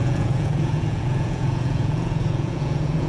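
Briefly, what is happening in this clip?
Motor vehicle engine running steadily with a low, even hum.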